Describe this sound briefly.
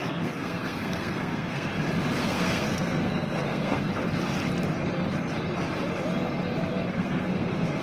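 Steady wind and sea noise aboard a small fishing boat at sea, with a low hum underneath.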